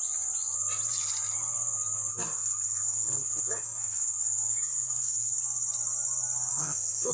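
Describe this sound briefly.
Steady high-pitched drone of insects in the surrounding forest.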